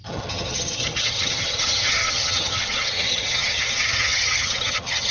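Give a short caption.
DeWalt scroll saw running, its reciprocating blade cutting through a sheet-wood sign blank as it is fed: a steady low hum under a hiss of cutting.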